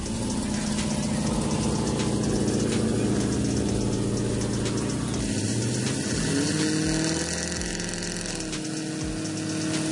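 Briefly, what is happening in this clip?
Street car engine at a drag strip held at high, steady revs for a burnout.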